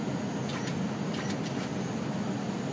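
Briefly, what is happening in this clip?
Steady engine and airflow noise in an airliner's cockpit on final approach.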